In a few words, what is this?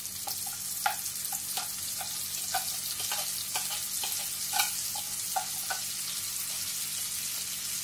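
frying food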